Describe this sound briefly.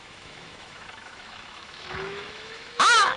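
Steady hiss with a low hum from an old film soundtrack, with a few faint clicks.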